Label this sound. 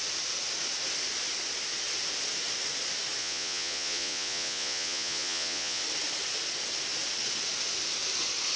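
waterfall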